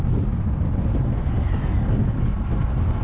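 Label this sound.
vehicle horn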